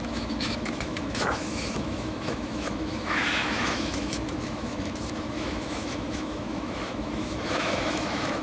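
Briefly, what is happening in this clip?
Pages of a large softcover coloring book being turned and smoothed by hand.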